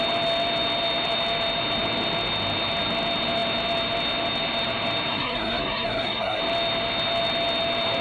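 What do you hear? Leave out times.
Induction hardening machine running as a shaft scans through the heating coil: a steady whine holding two pitches, one middle and one high, over the hiss of the quench water spraying onto the hot shaft.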